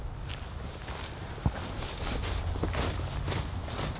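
Footsteps walking through dry fallen leaves, an irregular crackle of steps with one sharper crack about one and a half seconds in.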